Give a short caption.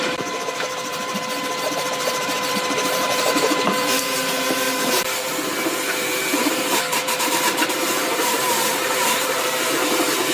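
Hand saw with fine teeth cutting through stacked pine boards in repeated back-and-forth strokes, wood scraping steadily under the blade.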